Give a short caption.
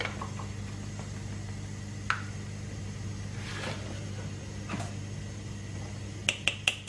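A metal sieve and kitchen utensils knock against a stainless steel mixing bowl as flour is added and sifted. There are scattered light knocks.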